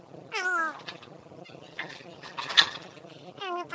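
Two high, falling, meow-like calls, one about half a second in and one near the end, with a short scratchy noise between them.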